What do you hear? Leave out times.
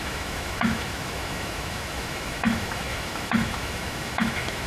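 Four sharp taps of a wooden cricket bat on the hard court surface.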